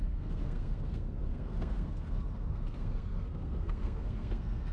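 Pickup truck driving slowly on a rough dirt road, heard from inside the cab: a steady low rumble of engine and tyres, with a few small rattles and knocks.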